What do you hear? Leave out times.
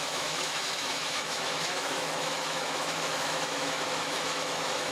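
Bandit hand-fed wood chipper running: a loud, steady engine-and-drum drone.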